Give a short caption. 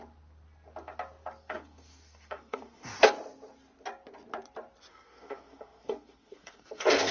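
Drill press boring into a wooden template with a Forstner bit.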